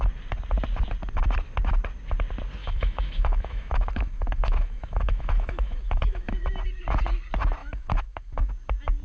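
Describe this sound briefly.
Horse's hoofbeats at a canter on sand arena footing, an irregular run of thuds and knocks, over a steady low rumble of wind and jolting on a rider-worn action camera.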